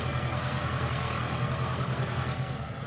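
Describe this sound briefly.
Tractor engine running steadily as it tows a loaded, tracked forestry log trailer.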